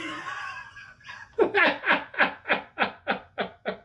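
Paper rustling as a folded sheet is opened, then a man laughing hard in a long run of short 'ha's, about three a second, starting about one and a half seconds in and slowly growing quieter.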